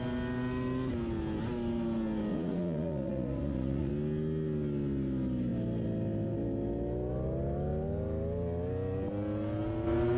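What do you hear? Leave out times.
Ducati Panigale V4 R's 998 cc V4 engine at full throttle on a race track, heard from on board: the pitch climbs steadily and drops at each upshift, over and over.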